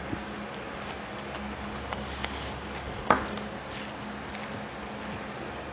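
Fingers mixing and mashing rice with boiled vegetables on a plate, with soft squishing and scattered light clicks. One sharper click comes about halfway through.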